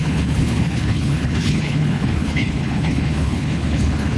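Pakistan Railways express coaches rolling past close by as the train arrives at the platform: a steady, loud rumble of wheels on rail. A few short high clicks sound over it.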